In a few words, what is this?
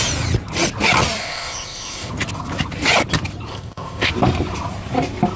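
electric drill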